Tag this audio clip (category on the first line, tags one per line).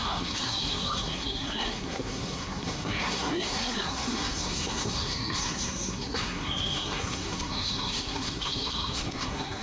Soundscapes > Nature
data-to-sound
phenological-recording
artistic-intervention
Dendrophone
modified-soundscape
nature
field-recording
sound-installation
weather-data
soundscape
raspberry-pi
alice-holt-forest
natural-soundscape